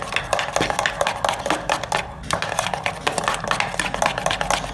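Metal spoon beating cake batter in a stainless steel bowl, making rapid clicks and scrapes against the bowl's sides, with a brief pause about two seconds in.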